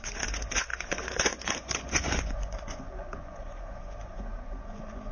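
A trading card pack's wrapper being torn open and crinkled in the hands: rapid crackling rustle for about two and a half seconds, then fainter rustling as the cards are handled.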